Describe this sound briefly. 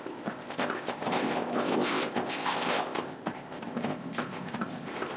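Crushed ice tipped out of a plastic basket onto a stainless-steel counter, rattling and crunching as it spills.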